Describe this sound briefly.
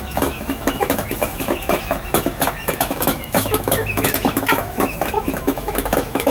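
Half-grown chickens pecking at their fattening feed on a hard floor: a dense run of quick taps, with clucks and short calls now and then.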